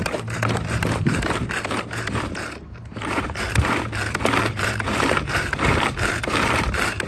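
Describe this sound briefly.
Pull-cord manual food chopper being worked with repeated pulls, its spinning blades scraping and clattering through fried chicken with its crispy crust and chunks of apple, onion and celery.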